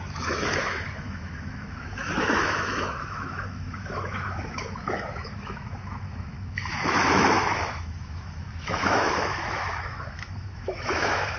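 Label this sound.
waves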